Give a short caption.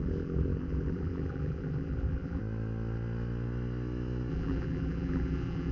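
Onboard sound of a Yamaha Vixion's single-cylinder four-stroke engine accelerating on the road.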